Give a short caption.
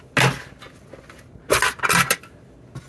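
Cardboard packaging being worked off a metal tin pencil case: a string of short clicks, taps and rustles.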